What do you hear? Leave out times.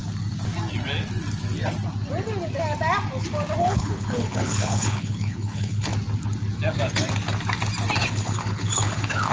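People talking and laughing around a pair of harnessed ponies, with hooves clopping on gravel.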